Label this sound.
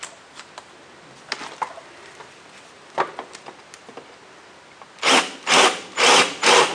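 drill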